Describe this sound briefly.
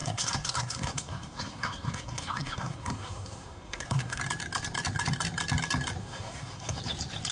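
A spoon clicking rapidly and continuously against the sides of a glass measuring jug while stirring, dissolving stock cubes into just-boiled water to make chicken stock.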